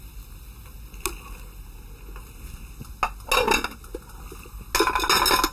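A spatula knocking and scraping in a nonstick frying pan of potatoes and chicken, with a faint steady background between. The clatter comes in two short bursts, about three seconds in and again near the end.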